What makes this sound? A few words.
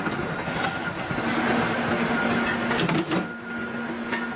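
power press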